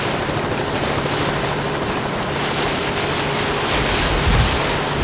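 Steady rush of wind and water on the harbour, heard on an open microphone from the water, with low wind buffeting on the microphone setting in about three and a half seconds in.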